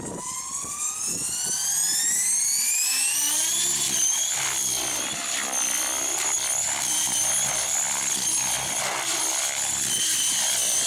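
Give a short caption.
Avant Aurora 90 electric radio-control helicopter spooling up.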